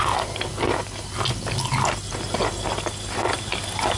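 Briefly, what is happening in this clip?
Biting and chewing a block of chalk.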